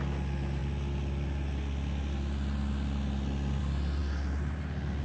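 A machine running with a steady, unbroken low hum.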